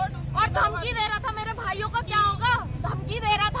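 A woman's voice speaking continuously in Hindi over a steady low rumble of street noise.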